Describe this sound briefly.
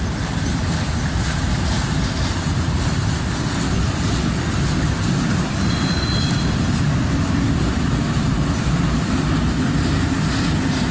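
Loaded autorack freight cars rolling past with a steady rumble of steel wheels on rail.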